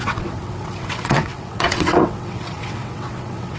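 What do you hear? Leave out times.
Hands working double-sided adhesive tape and card: tape pulled off the roll and pressed along the edge of the paper, giving scattered rustles, scrapes and clicks.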